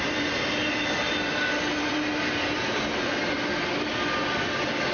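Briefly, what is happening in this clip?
CSX double-stack container train passing.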